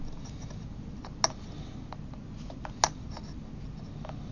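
Small, sharp clicks and taps of a metal multitool and rod handled against a 3D-printed plastic part, two louder ones about one and a half seconds in and about three seconds in, over a faint steady hum.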